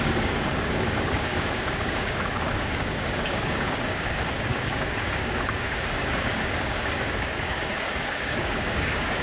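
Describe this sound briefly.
Steady rain hissing.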